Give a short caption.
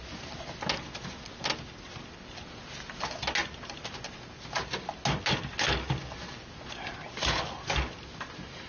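Scattered sharp clicks and knocks, about ten, as a motherboard is pressed down and nudged against the metal standoffs and I/O panel of a computer case while being seated.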